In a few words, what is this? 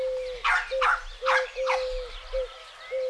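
rooster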